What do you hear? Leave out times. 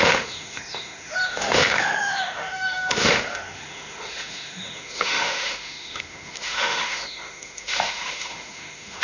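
Hands rustling and crinkling a plastic bag of dried bamboo shoots.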